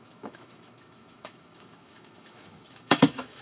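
Hard objects clicking and knocking at a glass terrarium while its web is being broken into: a couple of faint single clicks, then a louder cluster of sharp knocks near the end.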